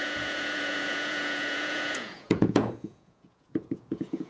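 A small 350-watt heat gun blowing steadily with a fan whine while it shrinks a heat-shrink coolant hose clamp, switched off about two seconds in and winding down. A few sharp knocks follow as it is set down, then light handling clatter.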